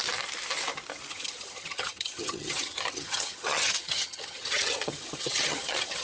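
Close handling noise of a pile of jewelry and plastic bags being sorted by hand: irregular rustling and crinkling, loudest twice in the second half.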